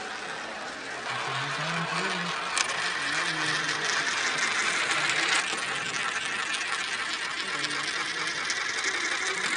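A penny and a dime rolling round a spiral coin funnel: a continuous rolling whir that grows louder about one and a half seconds in, with a sharp click about two and a half seconds in.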